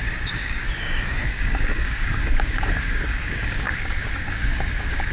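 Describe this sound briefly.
Low wind rumble on a helmet-mounted camera's microphone while riding a recumbent trike on a paved path.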